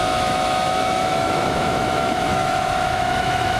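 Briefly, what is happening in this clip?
Brushless motors and 5040 propellers of an ImmersionRC Vortex 250 FPV racing quadcopter whining steadily, heard from its onboard camera.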